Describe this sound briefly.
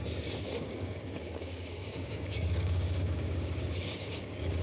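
2017 Honda NC750X's parallel-twin engine running under load while ridden over a sandy off-road track.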